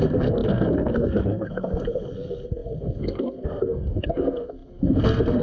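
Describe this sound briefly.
Scuba regulator breathing recorded underwater: exhaled bubbles gurgle and rumble in long surges, with short pauses between breaths.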